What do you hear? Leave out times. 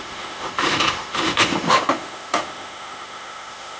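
Kitchen knife slicing yuzu peel into thin strips on a cutting board.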